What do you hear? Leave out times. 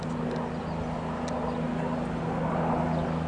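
Twin-turbine AgustaWestland AW169 helicopter flying past, with a steady drone of turbines and rotor.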